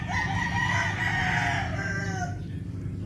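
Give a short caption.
Gamefowl roosters crowing.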